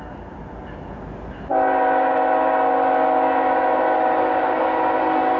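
CSX freight locomotive's air horn sounding one long chord, starting suddenly about two seconds in, holding for about four seconds, then fading.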